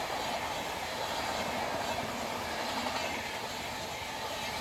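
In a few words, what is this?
passenger train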